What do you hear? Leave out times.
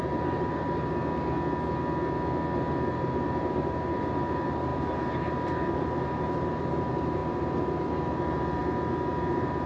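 Jet noise heard inside the cabin of an Airbus A321 airliner as it climbs: an even rush with several steady whining tones over it, holding at one level throughout.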